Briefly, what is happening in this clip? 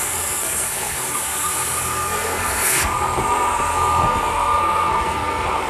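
River ferry's engine running steadily underway: a low throb with a steady whine on top, over the rush of water.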